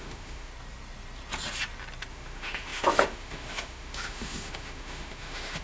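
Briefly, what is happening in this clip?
Glossy photobook pages turned by hand: a few soft paper rustles and slides.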